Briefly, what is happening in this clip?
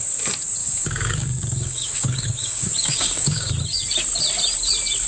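A series of short, low animal grunts over a steady high insect buzz.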